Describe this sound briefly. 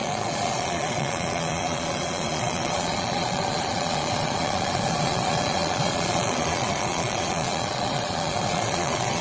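Riccar R25S dual-motor upright vacuum running steadily in carpet mode, its suction motor and brush-roll motor both on, with a steady pitched whine over the airflow noise.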